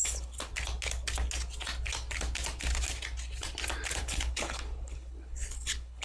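Tarot cards being shuffled by hand: a rapid run of light clicks and slaps, several a second, thinning out near the end.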